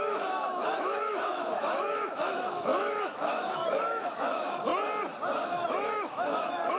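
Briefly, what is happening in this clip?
A large crowd of men chanting and shouting loudly together in a continuous stream of rising-and-falling calls.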